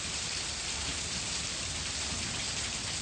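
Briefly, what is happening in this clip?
Heavy rain pouring down on a street and parked cars, a dense steady hiss.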